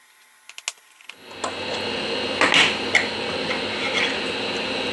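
A few faint, short clicks and taps from a precision screwdriver and the small screws of a smartphone's bottom cover being worked out and handled. The loudest cluster comes about two and a half seconds in, with a smaller click just after and a very faint one later.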